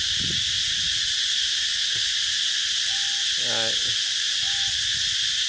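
A dense chorus of cicadas in roadside trees: a loud, shrill, unbroken buzz.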